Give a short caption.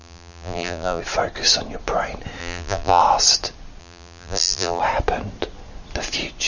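A man whispering hypnosis narration in short phrases with pauses between them, the hissing consonants standing out.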